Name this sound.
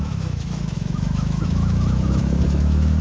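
vehicle engine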